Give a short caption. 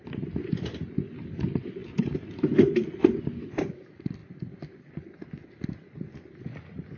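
Loaded bikepacking mountain bike rattling and knocking as it rides over a rough dirt trail.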